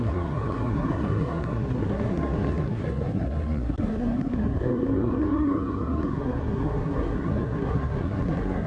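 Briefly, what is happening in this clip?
Sport motorcycle engine running at freeway speed over a constant rush of wind noise, its note slowly climbing in pitch.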